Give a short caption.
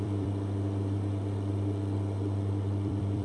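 Induction cooktop running at 2400 W under a stainless steel kettle of water: a steady low hum over the whir of its cooling fan.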